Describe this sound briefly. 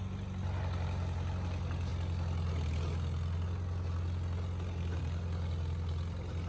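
Heavy diesel engine of a construction machine running steadily with a deep, even hum.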